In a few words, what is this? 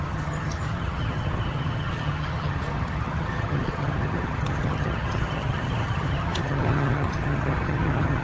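wind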